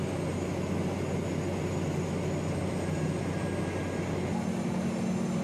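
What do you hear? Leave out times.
Steady, loud drone of heavy machinery running.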